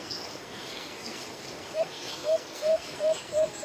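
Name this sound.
dove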